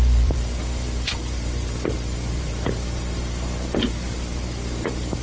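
Slow footsteps of hard-soled shoes: five faint, sharp clicks about a second apart, over a low hum that drops away just after the start.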